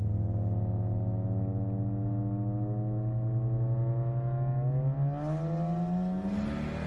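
Ford Falcon engine accelerating hard. The revs climb slowly at first, then rise quickly from about five seconds in with a rush of hiss, then drop sharply at a gear change just before the end.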